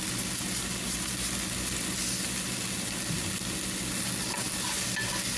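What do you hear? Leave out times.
Chopped onion, garlic and tomato frying in a square pan with a steady sizzle.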